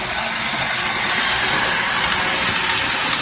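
Model train running along the track: a steady mechanical rattle from its small electric motor and its wheels on the rails.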